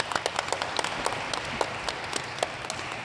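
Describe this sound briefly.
Audience applauding: a dense patter of clapping with a number of close, sharp single hand claps standing out.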